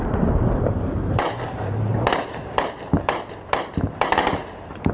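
Scattered gunfire: sharp single shots every half second to a second, with a quick run of four shots a little past four seconds in.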